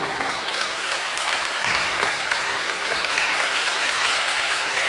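Applause: many people clapping together, holding steady throughout.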